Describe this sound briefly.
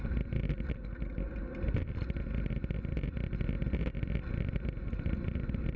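Mountain bike rolling along a packed gravel trail: a steady rumble of tyre and wind noise with dense, constant rattling.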